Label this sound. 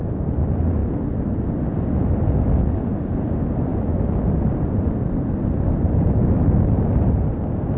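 wind noise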